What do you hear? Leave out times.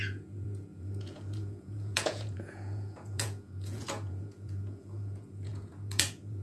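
Cockatiel's beak tapping and pecking at a small plastic-framed hand mirror.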